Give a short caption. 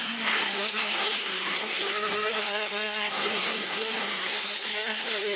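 Several 85 cc two-stroke motocross bikes racing, their engines buzzing at high revs, the pitch rising and falling as the riders work the throttle.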